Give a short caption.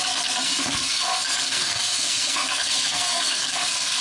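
Sliced zucchini and fried tofu sizzling in hot oil in a nonstick wok, loud and steady, while a plastic spatula stirs and scrapes against the pan.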